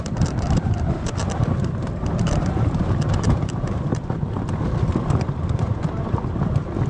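Aboard a small boat on open water: a loud, fluctuating low rumble of wind buffeting the microphone, with short crackles and splashes of water against the hull.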